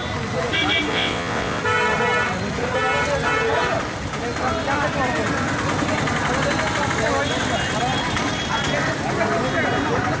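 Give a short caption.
Busy road junction: many people talking over passing motor traffic.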